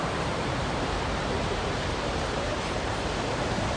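Steady wash of ocean surf and wind at a beach: a constant noise with no single wave crash standing out.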